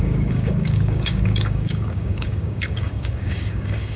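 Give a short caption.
A person eating boiled snails, biting and chewing, with many small sharp clicks scattered irregularly through it.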